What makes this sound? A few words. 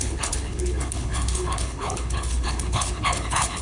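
dog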